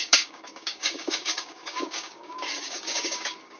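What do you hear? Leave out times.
Old hand saw ripping lengthwise down through a log, a steady run of rasping strokes through the wood.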